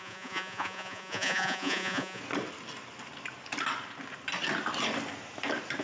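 Metal spatula stirring bone-in beef pieces in masala inside an aluminium pot, with irregular scrapes and clinks of metal against the pot.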